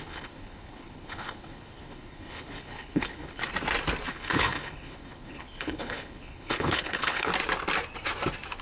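Carded Hot Wheels cars in plastic blister packs being flipped through by hand in a plastic tub: scattered clicks and clacks of card and plastic knocking together. The loudest knock comes about halfway through, and there is a busier spell of clatter about seven seconds in.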